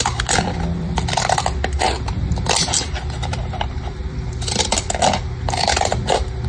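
Small scissors snipping through a paper tag: a string of short, irregular snips as its edge is trimmed.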